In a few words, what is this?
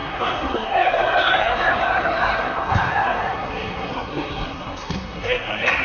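football kick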